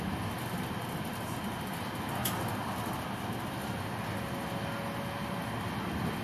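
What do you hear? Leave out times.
Alstom Citadis Dualis tram-train heard from inside the passenger cabin while running at speed: a steady rumble of wheels on rail and running gear, with a few light clicks.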